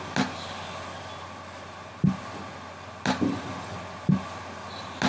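Computer mouse clicking: five short, sharp clicks about a second apart, two of them duller than the rest.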